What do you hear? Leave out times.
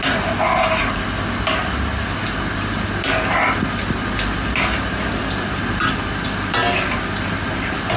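Small metal spoon clicking against the kadai at irregular moments, about a dozen times, as yam koftas are turned one by one in hot oil, over a faint steady sizzle of frying.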